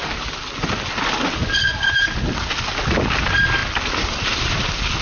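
Mountain bike descending a leaf-covered dirt trail: a continuous rumble of tyres over dirt and leaves with the bike rattling over bumps and wind buffeting the microphone. Two brief high squeals cut through, about two seconds in and again a little before the four-second mark.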